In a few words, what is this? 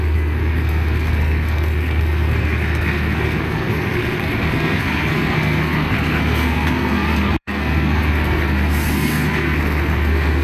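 train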